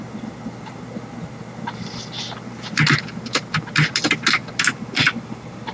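Typing on a computer keyboard: after near silence, a quick run of about ten key clicks over two seconds starting about halfway in.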